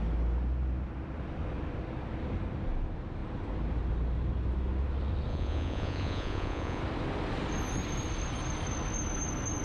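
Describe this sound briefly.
Road traffic heard from a moving car: steady tyre and engine rumble, with a city bus running close alongside.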